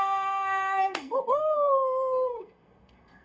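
A wordless held vocal cheer: one long steady 'ooh' note, cut off about half a second in by a single sharp slap, then a shorter 'whoo' that rises and falls away.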